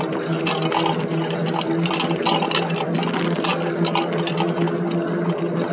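Electric bike riding along a paved road: a steady low hum from the motor under a hiss of tyre and road noise, with many small rattling clicks.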